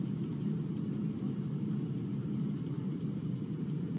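Steady low rumble of an airliner in flight, heard from inside the cabin beside a wing engine that has failed, its cowling torn away and fire in the engine core.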